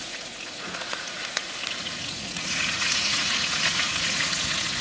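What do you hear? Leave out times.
Bacon frying in a pan.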